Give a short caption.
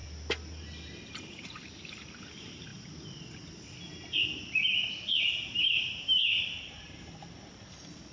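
Rainwater poured from a cup through a soaked cotton bandana into a pot, trickling steadily.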